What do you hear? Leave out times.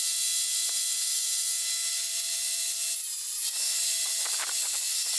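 Electric power saws cutting plywood: a steady high motor whine that dips briefly in pitch several times as the blade takes the load of the cut.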